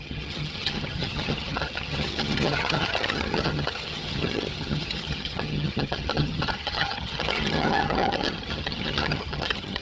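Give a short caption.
Mountain bike being ridden along a dirt trail: a steady rush of tyre and wind noise with frequent clatter and rattles from the bike over rough ground.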